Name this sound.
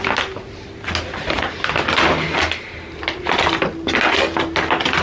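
paper bag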